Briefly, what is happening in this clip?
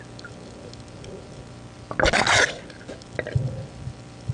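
Underwater sound during a night dive.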